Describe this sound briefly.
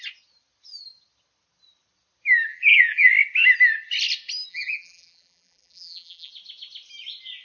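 A songbird singing.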